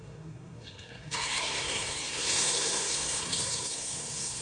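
Yogurt-and-spice masala mixture hitting hot oil in a cooking pot. The sizzle starts suddenly about a second in and then runs on steadily.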